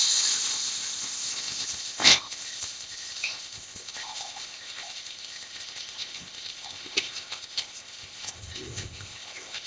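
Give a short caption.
Egg-and-flour batter frying in a non-stick pan: a steady sizzle, with a few sharp taps of a metal spatula against the pan.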